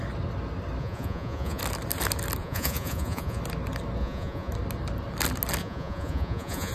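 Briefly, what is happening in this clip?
Thin plastic crinkling and rustling in a few short spells.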